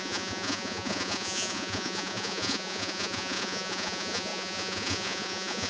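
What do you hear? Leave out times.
Union Pacific double-stack container train's well cars rolling past with a steady rumble and clatter of wheels on rail.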